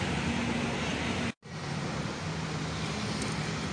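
Steady road traffic noise with a low engine hum from passing vehicles. The sound drops out completely for a moment about one and a half seconds in.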